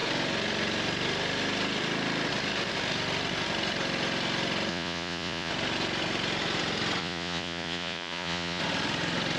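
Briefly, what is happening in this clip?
Carburetted petrol engine running unevenly, its speed wandering up and down, run with the choke closed to make up for a vacuum leak.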